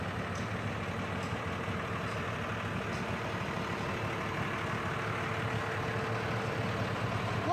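Dodge semi truck's engine idling steadily, with a strong low rumble.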